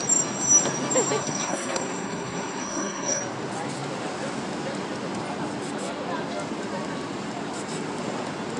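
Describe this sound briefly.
Busy street ambience.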